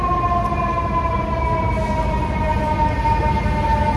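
Fire truck siren passing, one long steady wail that slowly falls in pitch, over a low rumble.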